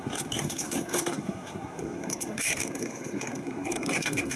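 Metal clinking and scraping of steel training-wheel brackets being handled and fitted to the side of an electric unicycle: a run of sharp clicks, the loudest about two and a half seconds in.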